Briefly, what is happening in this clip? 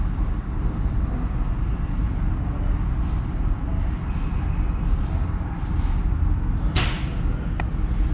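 Steady low background rumble.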